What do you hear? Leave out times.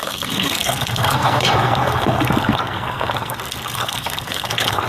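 Hot water splashing and trickling as parboiled rice is scooped from the boiling pot and poured into a perforated metal colander to drain.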